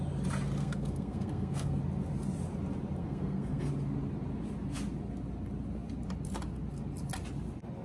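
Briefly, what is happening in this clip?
Steady hum of a refrigerated dairy display case with scattered light clicks.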